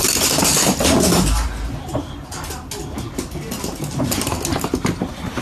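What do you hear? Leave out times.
Toy poodles playing with stuffed toys.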